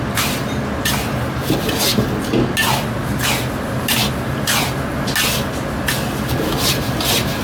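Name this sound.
wok spatula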